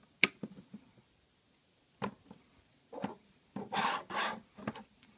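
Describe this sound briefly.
Clear acrylic case panels clicking, tapping and scraping against one another as they are fitted together by hand.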